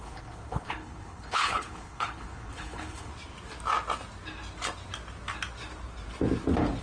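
Clicks and knocks of plastic and metal parts as the armature of a Bosch GWS 9-125 S angle grinder is worked free and pulled out of its motor housing by hand. A sharp click about one and a half seconds in is the loudest, and a short cluster of knocks comes near seven seconds.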